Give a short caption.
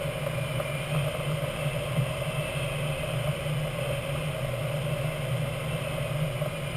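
Steady rush of air over the canopy of a Grob 103 glider on landing approach, heard inside the cockpit as an even drone with no engine.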